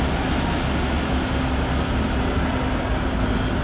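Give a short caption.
Tram and street noise.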